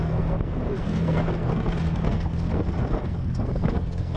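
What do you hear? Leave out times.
Open-top Jeep Wrangler driving across sand, its engine running steadily under heavy wind buffeting on the roof-mounted GoPro's microphone.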